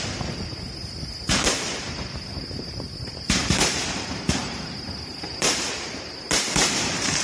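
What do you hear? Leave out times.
Aerial firework shells bursting in the sky.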